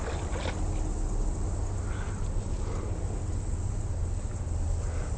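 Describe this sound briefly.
Steady outdoor background of insects buzzing in the grass over a low rumble.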